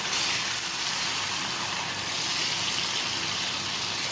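Chicken, onions and ground spices sizzling in hot ghee in a karahi while a spatula stirs them: a steady hiss that gets a little louder about half a second in.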